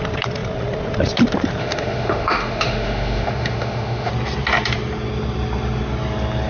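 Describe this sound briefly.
Hand tools clicking and clinking on metal in irregular single knocks.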